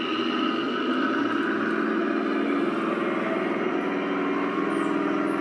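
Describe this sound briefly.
Radio-controlled Leopard 2A4 model tank driving, with a steady, loud engine-like drone and a higher whine from the model's motors and sound unit.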